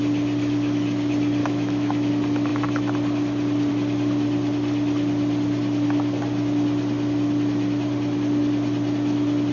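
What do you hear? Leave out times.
A loud, steady mechanical hum at one unchanging pitch.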